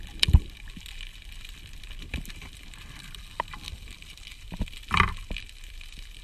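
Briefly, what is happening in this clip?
Underwater sound picked up by a diver's camera: a muffled wash of water with scattered clicks and knocks.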